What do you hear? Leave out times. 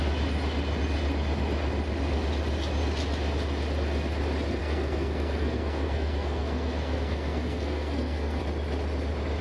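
Sulzer 12LDA28 twelve-cylinder diesel engine of a CFR class 060-DA locomotive running with a loud, steady deep drone.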